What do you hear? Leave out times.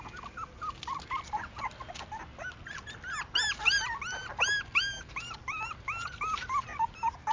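Young puppies whimpering with high-pitched cries.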